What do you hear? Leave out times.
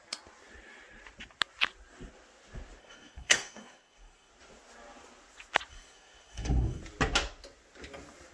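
Scattered sharp clicks and knocks.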